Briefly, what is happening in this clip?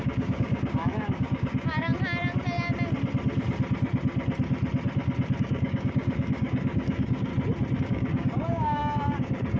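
Outrigger boat's engine running steadily with a fast, even throb, with brief snatches of voices a few times.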